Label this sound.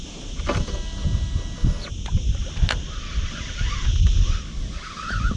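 fishing reel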